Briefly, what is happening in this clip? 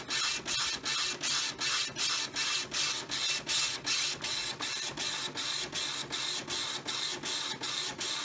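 Epson LX-350 9-pin dot-matrix printer printing a test page with its freshly cleaned printhead.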